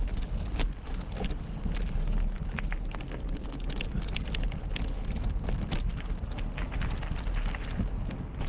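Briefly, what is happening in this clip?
Wheels rolling fast down a loose gravel track, a steady crunching rumble with wind buffeting the microphone and many scattered clicks and rattles of stones and the machine.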